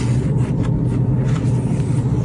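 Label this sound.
needle and yarn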